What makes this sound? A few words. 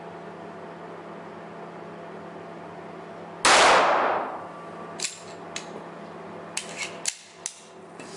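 pistol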